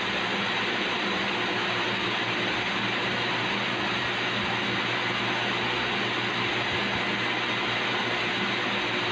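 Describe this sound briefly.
Steady running noise of a Doosan CNC vertical machining center: an even hiss with a faint low hum and a few thin steady tones, and no cutting.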